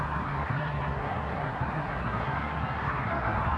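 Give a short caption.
Distant BNSF diesel freight locomotives approaching, a steady low engine rumble that grows slightly louder.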